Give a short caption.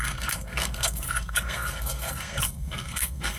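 Close-up mukbang-style chewing of breaded fried chicken dipped in mashed potatoes and gravy.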